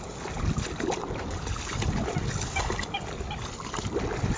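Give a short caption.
Steady wind and rain noise over open flooded fields, with scattered short animal calls and small splashes of water.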